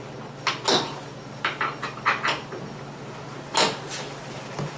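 Scattered light clicks and knocks of bed-frame parts and hardware being handled, with the sharpest knocks near a second in and about three and a half seconds in.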